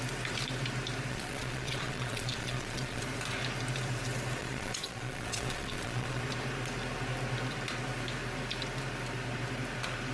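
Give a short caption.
Battered squid rings (calamares) deep-frying in hot oil in a wok: a steady crackling sizzle dotted with many small pops, over a steady low hum.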